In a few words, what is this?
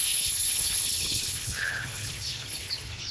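animal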